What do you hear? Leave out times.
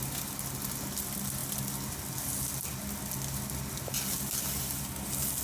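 A steak sizzling on a charcoal grill grate.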